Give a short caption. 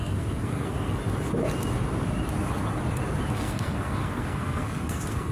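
Outdoor background noise with faint bird chirps scattered through, and a few soft clicks and rustles as nylon trimmer line is handled.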